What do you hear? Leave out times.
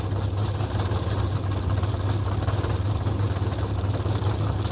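Onboard sound of a winged dirt-track race car's engine running steadily at low speed.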